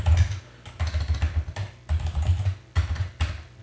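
Computer keyboard typing in several short runs of keystrokes with brief pauses between them.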